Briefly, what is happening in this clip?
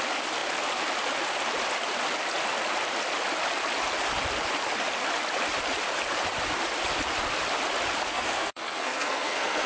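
Shallow stream rushing over rocks: a steady rush of water.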